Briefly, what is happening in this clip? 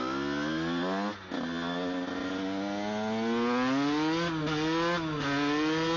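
Honda CR125 two-stroke motocross engine revving up and shifting through the gears, the pitch climbing and dropping with each shift.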